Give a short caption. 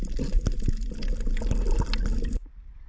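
Sea water sloshing and gurgling around a handheld camera during a freedive.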